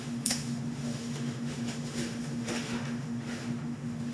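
Room tone: a steady low hum with a few faint clicks and rustles scattered through it.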